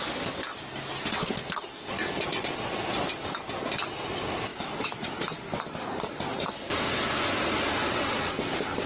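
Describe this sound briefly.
Minced pork stir-frying in a wok: a steady sizzle with a steel ladle scraping and clanking against the wok many times. The sizzle swells into a louder hiss a few times.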